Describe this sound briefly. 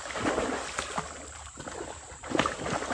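Hooked bowfin thrashing at the water's surface as it is reeled in to the bank.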